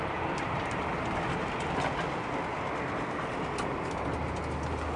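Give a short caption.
1981 Chevrolet Camaro Z28's V8 engine heard from inside the cabin while driving, with road noise; the engine note rises and falls a few times with the throttle.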